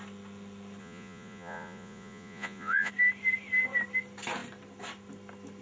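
A short whistle: a quick rising note that settles into a wavering held tone for about a second and a half, over a steady low electrical hum, with a few sharp knocks around it.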